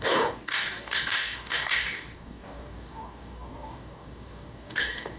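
A lighter being struck several times: sharp clicks and short rasps in quick succession, a pause, then two more strikes near the end.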